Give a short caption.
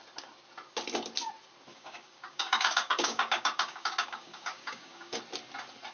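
Microfiber cloth rubbing over ceramic canisters and the countertop, with quick irregular light clicks and knocks as the jars are handled and set down while dusting.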